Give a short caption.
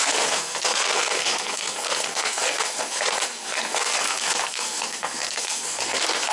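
Paper sack of self-leveling floor underlayment crinkling and crackling as it is tipped and shaken, pouring its fine powder into a plastic bucket, with irregular louder flurries of rustling.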